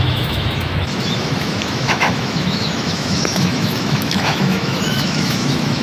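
Steady outdoor background noise with a few faint short scrapes and one sharp click about three and a half seconds in, from a small knife peeling the charred skin off a fire-roasted wild potato.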